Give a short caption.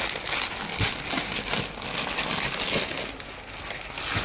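Clear plastic packaging bags crinkling as packed suits are pulled out and handled, with irregular crackles and rustles.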